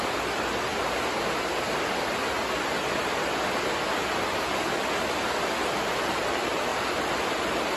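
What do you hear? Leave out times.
Steady rain falling on a plastic-covered hoop house, an even hiss with no let-up.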